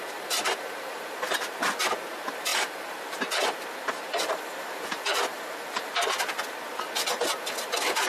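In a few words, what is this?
ash shovel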